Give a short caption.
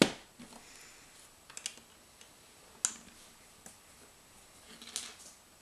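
Plastic Lego bricks clicking and clattering as they are handled, pressed onto a baseplate and picked from a loose pile on a table. Scattered sharp clicks.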